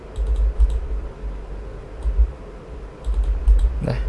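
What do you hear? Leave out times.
Computer mouse clicking: single clicks and quick clusters of clicks at irregular intervals, over faint low thuds.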